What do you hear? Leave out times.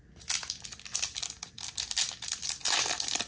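The plastic wrapper of a Topps baseball card hobby pack being torn open and crinkled by hand.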